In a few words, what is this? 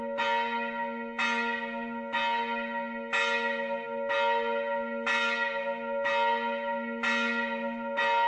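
church bell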